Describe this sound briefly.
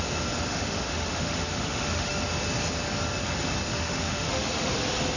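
Construction-site machinery noise.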